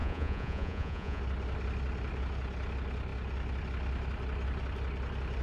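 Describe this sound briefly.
Heavy truck engine running steadily with a constant deep hum, as an articulated lorry drives slowly past.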